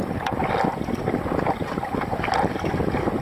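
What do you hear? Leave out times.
Wind rumbling on the microphone of a deck-mounted camera over the splash and wash of water as a sea kayak is paddled, with scattered small ticks throughout.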